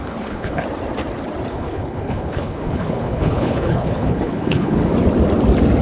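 Wind rushing over the phone's microphone, swelling through the middle and easing near the end, with scattered clicks and scrapes of loose rock and gravel under hands and feet on a crumbling cliff path, one sharper knock near the end.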